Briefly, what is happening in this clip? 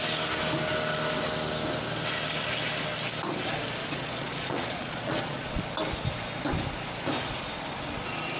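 Chicken masala sizzling in a black iron wok while a long-handled metal ladle stirs and scrapes it, knocking against the pan again and again.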